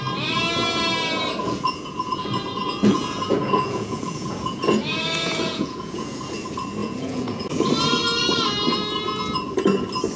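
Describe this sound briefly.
A flock of sheep bleating, about eight calls spread out, some overlapping. A faint steady high tone lies beneath them.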